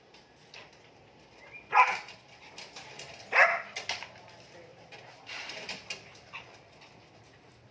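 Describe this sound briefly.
A dog barking.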